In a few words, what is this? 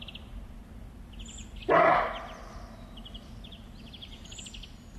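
sheep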